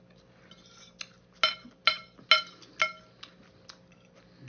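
Metal fork scraping and clinking against a ceramic dinner plate: a few soft scrapes, then four ringing clinks about half a second apart starting about one and a half seconds in, then a few faint ticks.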